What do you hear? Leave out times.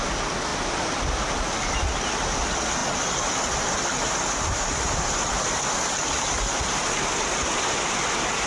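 Steady rush of running water, with a few short low thumps now and then.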